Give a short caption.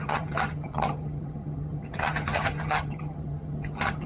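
A basenji crunching dry kibble.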